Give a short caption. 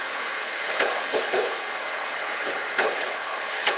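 BOLA Junior bowling machine running, its motor-driven throwing wheels spinning with a steady whine.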